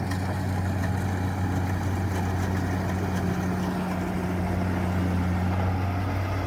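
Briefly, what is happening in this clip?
Kubota DC-70 combine harvester's diesel engine running steadily under load as it cuts and threshes standing rice, a constant low hum with machinery noise above it.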